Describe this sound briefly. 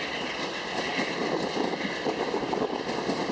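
Amtrak passenger train of Superliner bilevel cars passing close by at speed: a steady rush of wheel and rail noise with rapid clickety-clack.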